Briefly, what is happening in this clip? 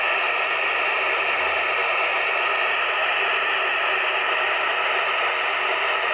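FM receiver hiss from a Yupiteru multi-band scanner tuned to the ISS downlink on 145.800 MHz. No voice is left on the channel, only the receiver's static.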